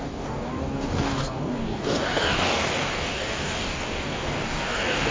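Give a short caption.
Pearl millet pouring from a sack onto a heap of cracked maize.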